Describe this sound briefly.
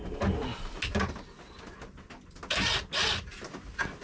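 Clunks, knocks and rattles of plywood boards and fittings being handled and fastened by hand.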